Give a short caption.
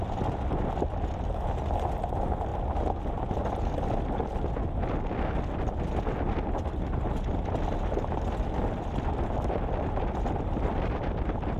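A vehicle driving steadily along a gravel trail, its tyres crunching and rattling over loose gravel under a constant rumble of road and wind noise.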